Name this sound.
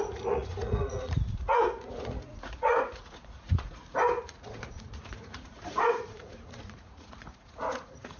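dog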